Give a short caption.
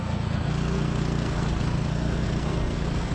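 Kart engine running hard on the track, heard from on board over a constant noisy rush.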